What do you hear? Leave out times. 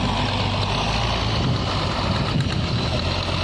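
Hino diesel engine of a wooden tug boat running steadily under load while towing a large log, with two stretches of harder, faster pulsing.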